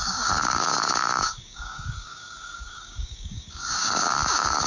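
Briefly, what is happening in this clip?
A person snoring in a slow, even rhythm.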